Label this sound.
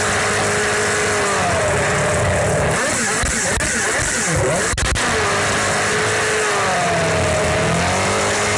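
race car engine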